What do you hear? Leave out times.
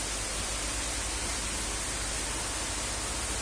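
Steady hiss of water bubbling and splashing in a biofloc aquaculture tank, churned by aeration hoses while fresh water is piped in, with a low steady hum underneath.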